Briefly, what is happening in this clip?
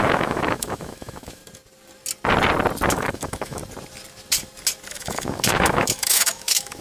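Metal hand tools and parts clinking and rattling in irregular bursts, with short pauses between them.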